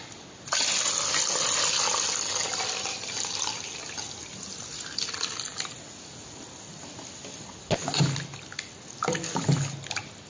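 Coconut milk poured from a jug into a steel bowl of mashed banana and jaggery syrup: a steady splashing pour starts about half a second in and tapers off. Later comes one sharp knock, then a few softer knocks near the end.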